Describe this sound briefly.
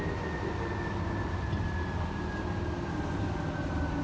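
Tokyu 8500 series electric train heard from inside the passenger car. Its traction motor whine falls slowly and steadily in pitch as the train slows, over a continuous low rumble of wheels on rail.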